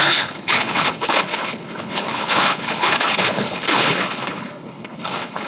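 Tent nylon and groundsheet rustling and crinkling as a person tumbles and scuffs about on the tent floor. It opens with a short vocal sound, and there is a sharp thump about three and a half seconds in.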